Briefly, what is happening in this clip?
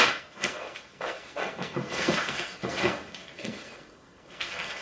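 Rummaging through a box of products: irregular rustling and handling knocks.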